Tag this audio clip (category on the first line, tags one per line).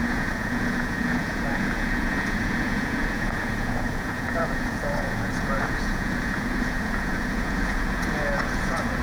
Soundscapes > Nature
Dendrophone
weather-data
nature
field-recording
alice-holt-forest
data-to-sound
modified-soundscape
natural-soundscape
soundscape
artistic-intervention
phenological-recording
raspberry-pi
sound-installation